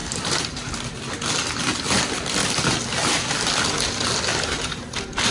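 Gift-wrapping paper rustling and crinkling in irregular bursts as presents are unwrapped.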